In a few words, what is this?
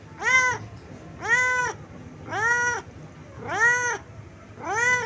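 cat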